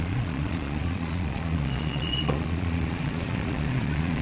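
Street traffic: a vehicle engine running steadily nearby, with a short high tone about two seconds in.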